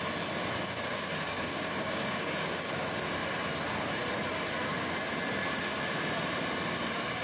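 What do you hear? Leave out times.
Eurocopter EC135 helicopter's twin turbine engines running on the ground: a steady, loud, high-pitched turbine whine over a continuous rush of noise.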